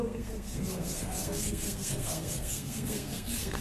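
A whiteboard being wiped clean by hand: quick, even back-and-forth rubbing strokes as writing is erased.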